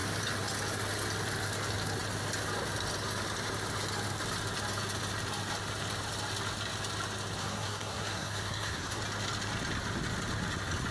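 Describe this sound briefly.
Case IH Quadtrac 450 tracked tractor's diesel engine running steadily under load as it pulls a cultivator through stubble, heard from inside a car driving alongside, as a constant low drone.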